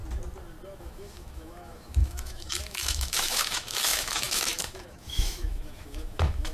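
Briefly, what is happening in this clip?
Foil trading-card pack wrappers being torn open and crinkled by hand, in several short bursts of ripping and rustling.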